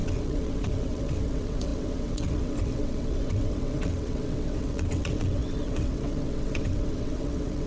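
Irregular light clicks from a computer keyboard and mouse over a steady low hum.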